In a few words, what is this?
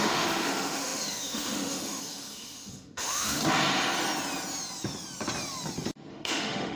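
electric drill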